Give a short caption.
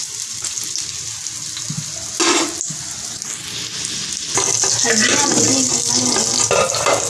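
Square pieces of folded dough sizzling steadily in shallow oil on a flat griddle, with a few sharp knocks along the way.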